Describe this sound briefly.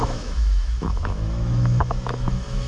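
Jet ski engine running at speed, with wind buffeting the microphone and frequent knocks of the hull hitting the waves.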